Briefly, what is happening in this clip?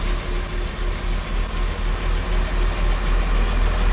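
Koleje Dolnośląskie SA135 diesel railcar running into the platform with a thin steady whine as it slows.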